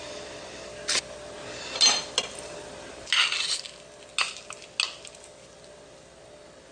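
Metal cutlery clinking and scraping against a ceramic plate: about half a dozen short, sharp clinks. The loudest, about one and a half seconds in, rings briefly, and a short scrape follows about three seconds in.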